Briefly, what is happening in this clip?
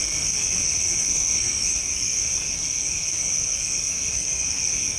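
A steady, high-pitched chorus of night insects such as crickets, shrilling without a break, over a low background rumble.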